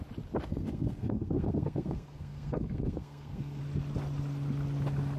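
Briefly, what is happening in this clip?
Wind buffeting the microphone in uneven gusts.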